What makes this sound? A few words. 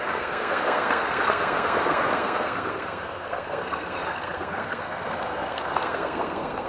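waves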